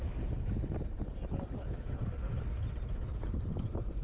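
Wind buffeting the microphone: a steady low rumble with short crackles scattered through it.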